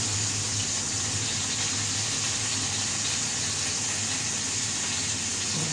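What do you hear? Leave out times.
Bacon-wrapped burger patties sizzling in a hot frying pan, a steady hissing fry.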